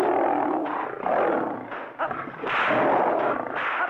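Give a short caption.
Lions roaring and snarling repeatedly, one burst after another with only brief gaps, from a group of lions being worked with whip and chair in a cage.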